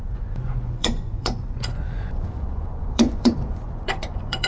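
Click-type torque wrench clicking as bolts reach their set torque of 75 to 80 foot-pounds. Two sharp clicks about a second in and two more about three seconds in, then a quick run of lighter ratchet ticks.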